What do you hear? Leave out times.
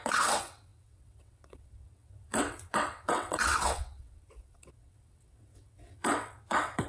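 Ping pong balls bouncing on a hard wooden floor: about seven separate runs of bounces, each quickening and fading as the ball settles, a few ending in a fast rattle.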